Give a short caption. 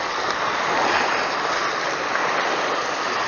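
Small waves lapping and washing over a rocky, pebbly lakeshore.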